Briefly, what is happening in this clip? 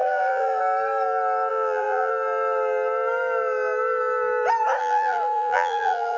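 Greyhounds howling: long, drawn-out howls held at a fairly steady pitch, with more than one voice overlapping.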